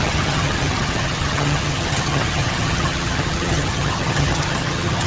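Steady low rumble of a vehicle driving on a gravel road, heard from inside the cabin: tyre and road noise with engine hum, and a few small knocks from bumps, the loudest about four and a half seconds in.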